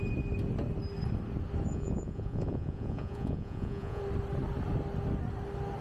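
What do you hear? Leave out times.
Busy city road traffic heard from a moving bicycle: engines and tyres of passing vehicles, with a steady low hum running through most of it.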